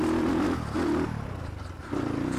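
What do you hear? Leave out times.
Motorcycle engine running under throttle, its pitch rising and falling.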